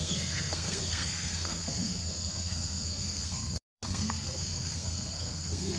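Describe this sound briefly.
Steady high-pitched insect chorus over a low steady hum.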